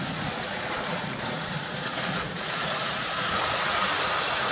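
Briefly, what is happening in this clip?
Electric O gauge toy train running on tinplate track.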